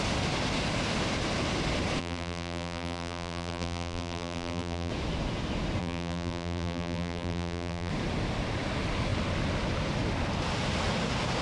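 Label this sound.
ocean waves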